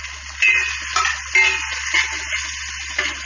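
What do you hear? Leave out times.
Metal slotted spatula stirring diced carrots and peas in hot oil in an aluminium pot, with irregular clinks and scrapes of metal on metal over the sizzle of frying.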